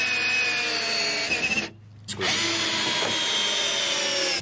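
A handheld drill-driver runs under load into a carpet-covered wooden block, in two long runs split by a short pause about two seconds in. In each run the motor's whine sinks slightly in pitch as the bit bites.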